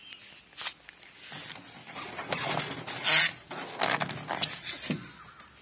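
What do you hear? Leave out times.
Hands adjusting a copper refrigerant pipe and its flare-nut joint: scattered light clicks and scrapes.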